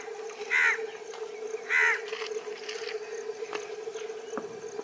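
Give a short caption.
Outdoor ambience of insects droning and chirring steadily.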